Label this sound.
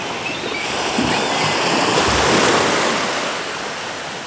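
waves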